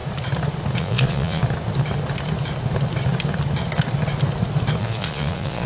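Wood fire crackling: irregular sharp pops and snaps over a steady low rumble of the flames.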